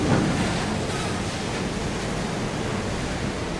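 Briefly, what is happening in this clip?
Steady hiss of rain on a city street.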